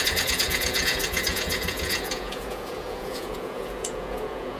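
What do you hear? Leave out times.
Small brass model steam engine, freshly oiled, spun over by hand.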